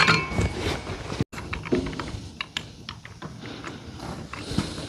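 Small metal clicks and clinks from steel parts of an International 966 hydraulic PTO clutch pack being handled and fitted into the housing, with a louder clatter with a brief ring right at the start, then scattered light ticks.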